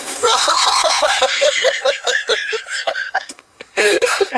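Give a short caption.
Laughter.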